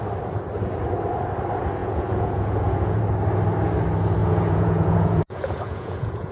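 Steady drone of a distant engine, growing louder, with wind on the microphone; it cuts off abruptly about five seconds in, after which only wind rumble goes on.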